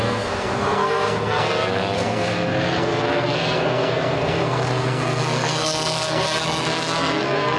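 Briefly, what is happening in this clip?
Several compact stock cars racing on a dirt oval, their engines revving up and falling away over and over, several at once, as the cars go by.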